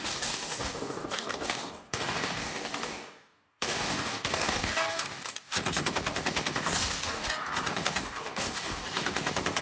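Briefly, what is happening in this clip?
Rapid gunfire, shot after shot in quick succession.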